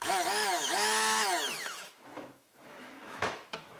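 Handheld immersion blender motor run in two short pulses, its whine rising as it spins up and falling as it winds down. Then a softer low noise, with a single knock about three seconds in.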